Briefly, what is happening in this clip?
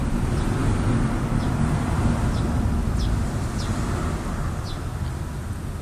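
Birds chirping outdoors.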